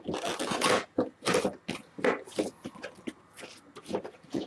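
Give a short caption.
Cardboard retail box handled and opened: taps and rustles of the carton and its flaps.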